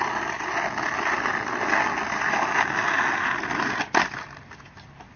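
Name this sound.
skateboard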